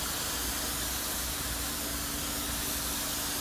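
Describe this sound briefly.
THERMATECH hot-water steam cleaner's lance jetting onto brickwork at low pressure and high temperature, up to 150 °C: a steady hiss of spray and steam, with a low rumble from the machine beneath.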